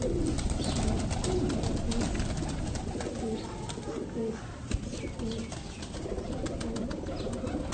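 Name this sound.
pigeon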